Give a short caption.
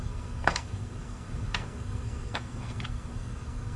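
Plastic clips and pins of a Hyundai Palisade grille clicking and snapping as its upper cover is worked loose from the grille by hand: scattered sharp clicks.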